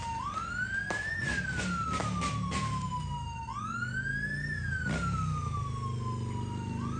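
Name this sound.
police siren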